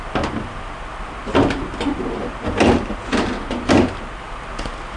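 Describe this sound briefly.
Plastic freezer parts being handled and snapped into place inside a refrigerator's freezer compartment.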